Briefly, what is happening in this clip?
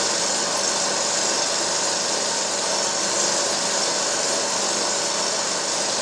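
A steady mechanical hum and hiss that does not change.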